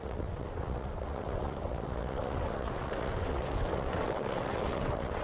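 Tyres of a Kia EV9 electric SUV crunching slowly over gravel as it approaches, growing louder, with a few sharp crackles about four seconds in. Wind buffets the microphone throughout.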